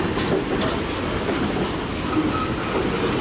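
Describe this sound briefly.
Freight cars rolling past on two tracks at once, tank cars close by and a double-stack intermodal train behind: a steady rumble of steel wheels on rail with rapid clickety-clack over rail joints and patches of high wheel squeal.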